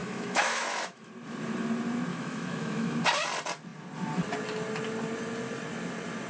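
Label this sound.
impact wrench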